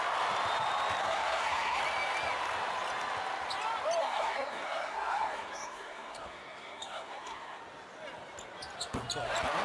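Arena crowd noise with a basketball being dribbled on a hardwood court. The crowd quiets toward the middle and swells again near the end.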